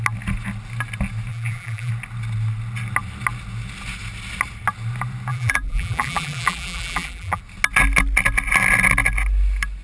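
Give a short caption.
Skis hissing and scraping over packed snow, rising in several surges during turns, with scattered clicks and rustles of clothing rubbing on the camera.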